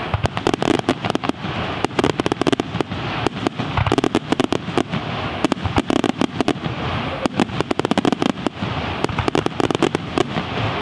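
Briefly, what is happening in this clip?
Aerial fireworks shells bursting and crackling.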